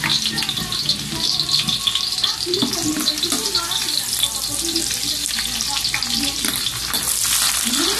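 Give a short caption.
Chopped garlic, onion and chili tipped into hot oil in a wok and sizzling steadily.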